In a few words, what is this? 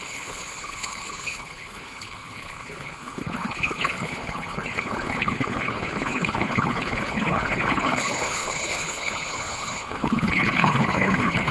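diver bubbles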